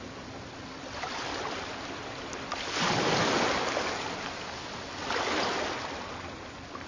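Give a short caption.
Ocean surf.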